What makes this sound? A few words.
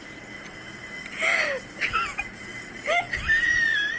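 laughter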